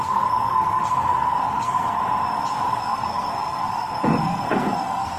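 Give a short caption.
Milling machine running with a steady high whine over a hiss.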